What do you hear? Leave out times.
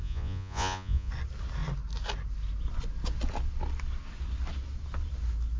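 Outdoor ambience while walking: footsteps, a steady low rumble, and a bird chirping.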